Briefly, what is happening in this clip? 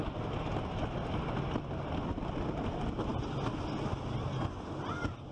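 Wooden roller coaster train running over its track, heard from on board: a loud continuous rumble and rattle with wind rushing over the microphone, and a few faint voices now and then.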